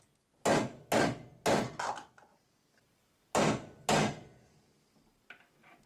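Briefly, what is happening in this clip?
A hammer striking a metal socket set on a lawnmower wheel's hub, driving a greased ball bearing into the hub. There are about ten sharp metallic knocks in irregular groups of one to three.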